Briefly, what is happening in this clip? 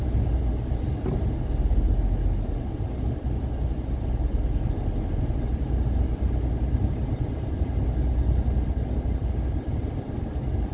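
A car being driven: a steady low rumble of engine and tyres on the road, with no sudden events.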